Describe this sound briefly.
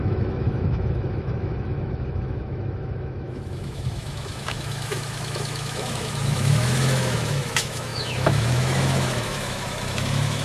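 Maruti Suzuki Omni van's small three-cylinder petrol engine running at low speed as the van pulls up, its note rising and falling a little, with a couple of light clicks.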